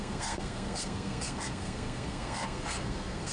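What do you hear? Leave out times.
Pen drawing on squared notebook paper: faint, short scratching strokes at an irregular pace as small diamond shapes are sketched.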